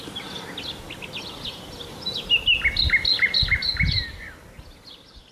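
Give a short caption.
Several songbirds singing and calling, with repeated chirps and fast trills, over a faint steady outdoor background.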